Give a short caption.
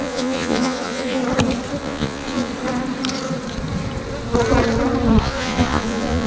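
Dense buzzing of many honey bees flying around an opened hive, a steady low hum that swells and fades as bees pass close. A few sharp knocks sound over it.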